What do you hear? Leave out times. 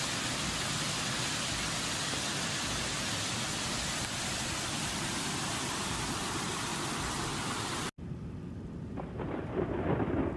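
Steady rush of rain-fed flood water pouring down a rocky hillside.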